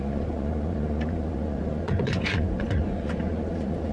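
Steady low hum of a stationary car idling, heard from inside the cabin, with a few short knocks and rustles about two seconds in.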